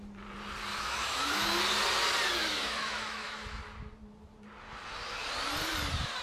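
Handheld electric power sander with a dust bag running steadily while it is worked along the edge of a fiberglassed foam panel. It swells and fades twice as it passes along, easing off briefly about three and a half seconds in.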